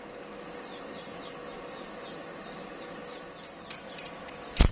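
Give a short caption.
Stick (shielded metal arc) welding on thin steel pipe: after a steady hum, a few sharp clicks as the electrode is struck.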